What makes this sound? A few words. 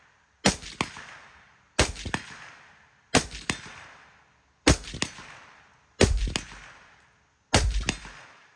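rifle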